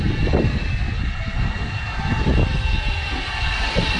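Steady low rumble of a fishing boat's engine at sea, with wind gusting on the microphone and a thin steady high whine running through it.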